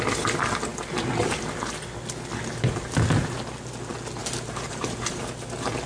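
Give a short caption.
Pot of misua and sardine soup boiling, a steady bubbling hiss that grows a little louder as it goes.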